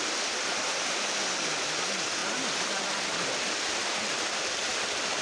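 Fast, turbulent water rushing steadily through a channel, a continuous churning of white water.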